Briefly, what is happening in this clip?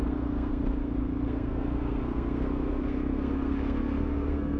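Suzuki DR-Z400SM's single-cylinder four-stroke engine running at road speed, with wind noise on the microphone. The engine note drops away and comes back a few times as the throttle changes.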